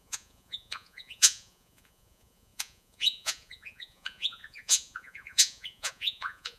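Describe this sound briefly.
Budgerigars chirping in a string of short, sharp calls.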